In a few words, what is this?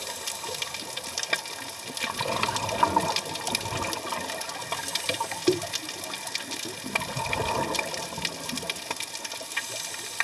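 scuba bubbles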